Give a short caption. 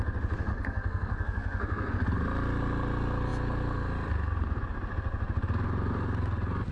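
Yamaha Serow's air-cooled single-cylinder four-stroke engine running as the bike is ridden slowly, its pitch rising and falling with throttle changes.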